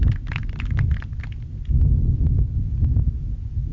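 Low, irregular rumbling thumps picked up by an outdoor microphone, with scattered sharp clicks, strongest at the start and again about two seconds in.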